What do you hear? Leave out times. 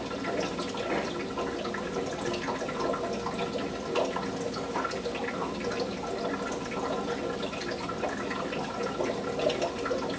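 Steady sound of running, bubbling water, with frequent small clicks and splashes throughout.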